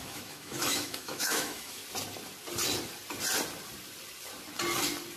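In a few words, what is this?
spatula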